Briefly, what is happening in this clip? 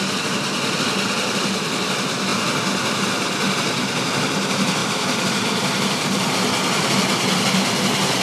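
Narrow-gauge geared steam locomotive running toward the listener, its sound growing steadily louder.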